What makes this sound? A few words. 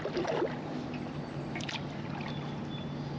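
kayak paddle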